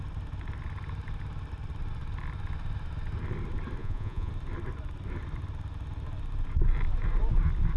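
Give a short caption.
KTM 950 Super Enduro's V-twin engine idling steadily.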